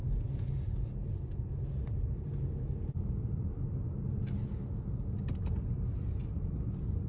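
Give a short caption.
Car driving, heard from inside the cabin: a steady low rumble of engine and tyres.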